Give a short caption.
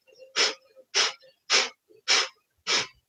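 Kapalabhati (skull shining breath): rapid, forceful exhales through the nose with the lips sealed, each a short sharp puff of air, with the inhale drawn in passively between them.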